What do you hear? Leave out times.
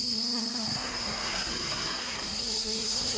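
Quadcopter's brushless motors and propellers buzzing loudly and steadily in flight, heard up close from the GoPro on the craft.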